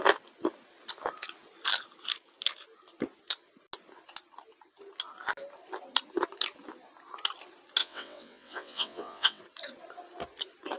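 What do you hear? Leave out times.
Close-miked eating: a man chewing and biting on curry, rice and a chicken leg, with many sharp wet mouth clicks and occasional crunches.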